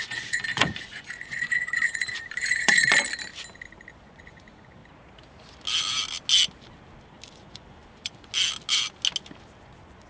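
Fishing reel's ratchet buzzing as a catfish takes line off the spool after a bite, slowing into separate clicks and stopping about three and a half seconds in, with two sharp knocks along the way. Later come a few short bursts of rustling handling noise.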